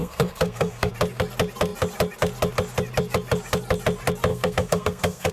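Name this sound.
punching bag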